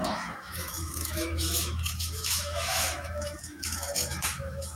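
Scattered short rustles and clicks of paper and tape being handled, over a low steady hum.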